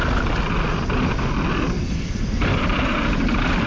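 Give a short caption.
A mountain bike descending a dirt freeride trail, picked up by a GoPro on the rider: a steady rush of wind and trail noise that drops out briefly a few times.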